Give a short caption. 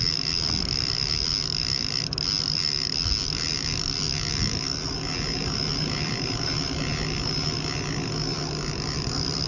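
Small Mercury outboard motor running steadily at trolling speed: an even, unbroken drone with a thin high tone held above it.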